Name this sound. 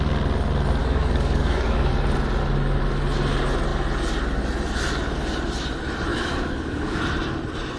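helicopter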